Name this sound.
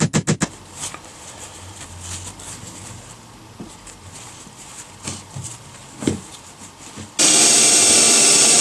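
drill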